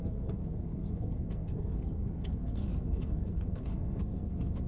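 Close-up mouth sounds of a person eating soft mashed potatoes: faint, scattered chewing clicks and smacks over a steady low hum.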